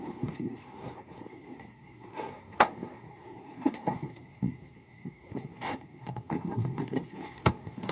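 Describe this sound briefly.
Inflated latex balloons being handled and pressed by hand, giving scattered short rubbing squeaks and taps.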